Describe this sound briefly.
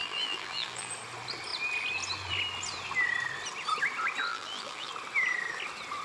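Many birds chirping and calling, with short rising and falling whistled notes throughout, over a steady rush of stream water running over rocks.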